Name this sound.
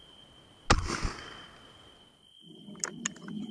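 rifle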